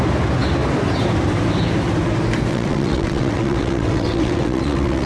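Steady low rumble of outdoor city background noise, with faint short high chirps of small birds every second or so. A steady hum comes in past the middle.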